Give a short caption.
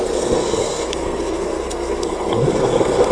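Scuba diver breathing through a regulator, heard underwater.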